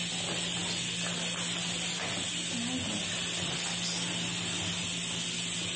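Steady, loud hiss of steam from a lidded pot cooking on a lit gas burner, with a few faint taps and rustles of packaging in the first couple of seconds.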